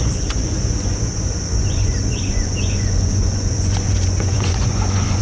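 Steady high-pitched drone of insects, with a bird giving three short falling calls in the middle and a few faint clicks.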